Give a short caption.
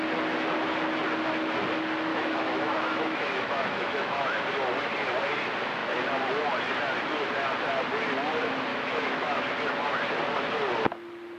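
CB radio speaker receiving distant skip stations on a crowded channel: several weak voices talk over one another through static, with steady whistling tones underneath.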